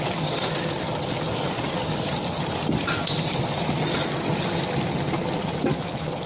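Mutton gravy sizzling and bubbling steadily in a large cooking pot, with a few faint ticks and one short knock near the end.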